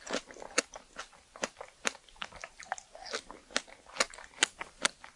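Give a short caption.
Close-miked chewing and biting of fresh strawberries and chocolate whipped cream: a steady run of crisp, crunchy clicks and mouth sounds, with louder bouts of chewing a few times.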